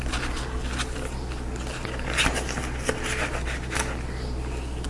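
Paper banknotes and a plastic zip pouch in a ring binder being handled: light rustling and crinkling with scattered small clicks, over a steady low hum.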